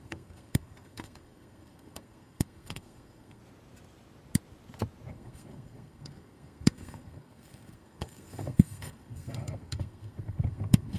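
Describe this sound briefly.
Small plastic kit parts and hobby tools handled on a workbench: scattered sharp clicks and taps with brief rustling, busier in a few short stretches.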